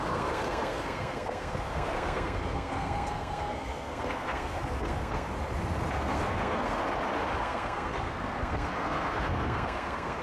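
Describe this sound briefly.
Hiroden low-floor articulated trams running past on street track: a steady rumble of steel wheels on rail, swelling and fading as the cars go by, with a few clacks over rail joints.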